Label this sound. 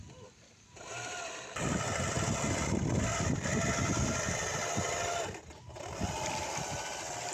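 model boat motor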